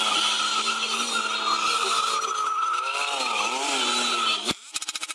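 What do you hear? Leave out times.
Triumph stunt motorcycle's engine revving up and down again and again as its rear tyre squeals and skids on tarmac while it circles tightly.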